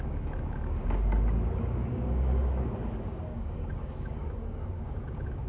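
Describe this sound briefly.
Bus engine running with road rumble, heard from inside the bus, its note shifting as the bus changes speed.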